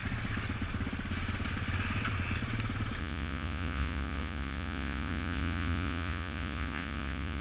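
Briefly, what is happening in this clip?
ATV engine running steadily under way over a rough gravel trail, mixed with a small Kawasaki dirt bike's engine close ahead.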